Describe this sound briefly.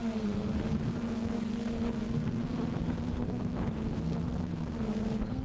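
3DR Iris+ quadcopter's electric motors and propellers giving a steady hum, heard close from its onboard camera as it hovers. The pitch wavers as the motors adjust and dips briefly a few times, with wind rushing over the microphone.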